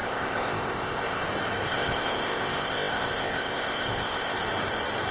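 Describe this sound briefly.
Small gas torch burning with a steady hiss.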